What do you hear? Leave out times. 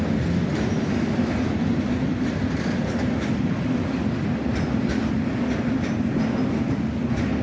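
A long freight train of Eas open goods wagons rolls steadily past: a continuous rumble of steel wheels on the rails, with a rapid clickety-clack as the wheelsets pass over rail joints.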